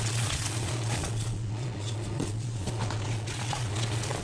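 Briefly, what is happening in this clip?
Teal gym chalk blocks crunching and crumbling as a hand squeezes them into powder.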